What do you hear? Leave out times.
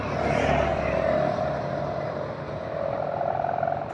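Kite hummer (sendaren) on a kite droning in the wind.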